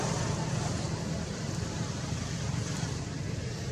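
Steady rushing background noise, heaviest in the low range, with no distinct events.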